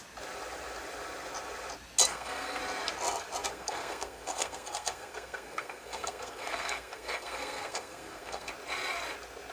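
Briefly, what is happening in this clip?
Cricut cutting machine cutting iron-on vinyl: its motors drive the blade carriage and mat in short runs.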